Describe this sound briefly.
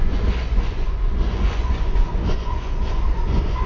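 Freight train rolling past, its steel wheels rumbling and clacking over the rail joints under the boxcars and gondolas.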